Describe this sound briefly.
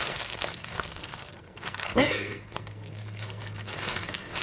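Plastic bubble mailer crinkling and rustling as it is pulled and torn open by hand.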